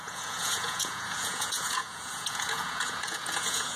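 Light handling clicks and rattles of a Lancer Tactical airsoft rifle as its battery is taken out, a few sharp clicks scattered through, over steady background noise.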